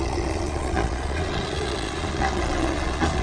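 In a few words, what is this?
tractor engine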